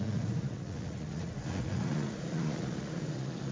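Ford 429 Cobra Jet V8 running in its first start after sitting about two decades, fed from the fuel left in the carburetor bowl. Its revs sag and pick back up twice in the middle, then hold steady.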